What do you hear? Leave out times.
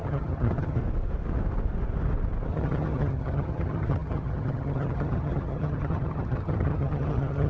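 Scooter ride heard from the rider: steady wind rush over the microphone with the scooter's engine and road noise underneath.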